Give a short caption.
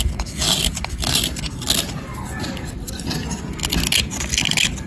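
A knife blade scraping and shaving a dry, crumbly bar in runs of short, sharp scratchy strokes.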